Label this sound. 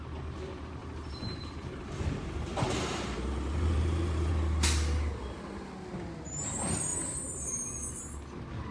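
garbage truck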